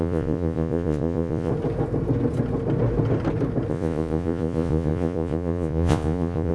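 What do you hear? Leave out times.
Passenger train running noise heard inside a sleeper car: a steady low rumble with occasional sharp clicks from the wheels and car.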